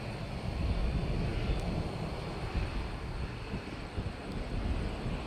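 A Boeing C-17A Globemaster III's four turbofan engines make a steady, deep rumble as the aircraft approaches on final for landing.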